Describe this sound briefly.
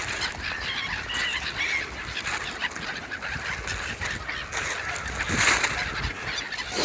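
A flock of Canada geese honking and calling, many short calls overlapping.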